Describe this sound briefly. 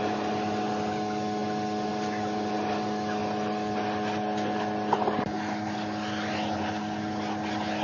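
Air spray gun hissing steadily as it sprays finish onto a wooden chair, with a steady hum underneath.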